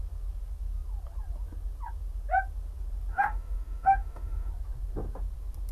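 Steady low electrical hum, with four short high squeaking calls about one and a half to three and a half seconds in, like a small animal's, and a soft knock near the end.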